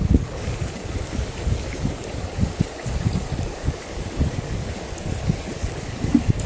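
Low, gusty wind noise buffeting the microphone, rising and falling irregularly.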